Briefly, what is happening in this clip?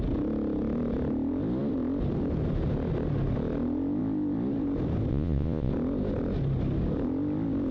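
2012 KTM 450 XC-W's single-cylinder four-stroke engine under hard riding, loud, its pitch climbing and dropping back again and again as the rider works the throttle.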